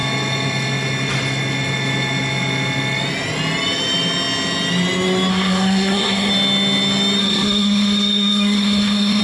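CNC router spindle running with a steady whine, its pitch rising again about three seconds in as the spindle speeds up. Near the end the router's stepper motors whine up and down twice as the machine makes two axis moves.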